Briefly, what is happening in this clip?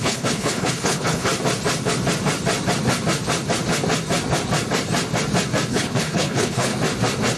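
Two narrow-gauge steam locomotives double-heading a train, heard close up from the leading engine: a steady, rapid run of exhaust beats over the hiss of steam.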